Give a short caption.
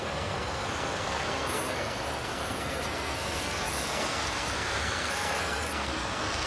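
Volvo A25C articulated dump truck's diesel engine running as the truck drives off, in a loud, steady din of heavy construction machinery.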